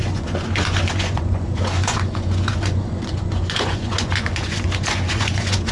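Irregular small clicks and crinkles of hands sorting small metal nuts and bolts out of a plastic hardware bag and fitting them to a metal bracket, over a steady low hum.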